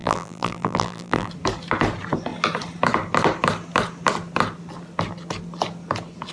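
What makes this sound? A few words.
slime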